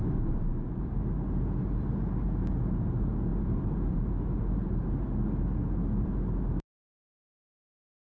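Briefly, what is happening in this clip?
Steady road and engine noise heard inside a car's cabin while cruising on a highway, a deep rumble heaviest in the low end.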